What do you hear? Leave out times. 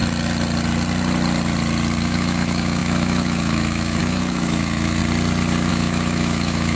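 Portable bandsaw mill (Hud-Son Oscar) running under load as its blade cuts through a log: a steady engine drone with the hiss of the blade in the wood.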